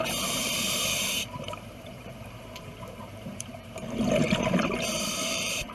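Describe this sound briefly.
Scuba diver breathing underwater through a regulator.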